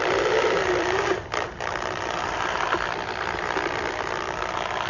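Corded electric drill running a paint-mixer paddle through thick fish-bait paste in a plastic bucket, a steady motor whir with the paddle churning the mix. The sound briefly drops out twice about one and a half seconds in.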